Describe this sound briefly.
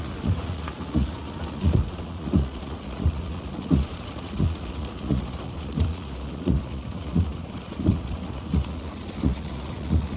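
Heavy rain beating on a car's windshield and roof, heard from inside the car.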